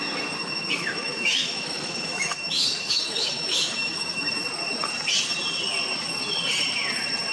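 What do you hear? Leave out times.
A steady, high, two-pitched insect drone, with repeated short falling chirps over it.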